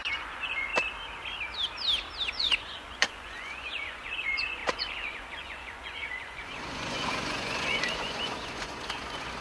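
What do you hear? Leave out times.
Birds chirping and calling again and again over a steady outdoor hiss, with two quick runs of falling whistled notes.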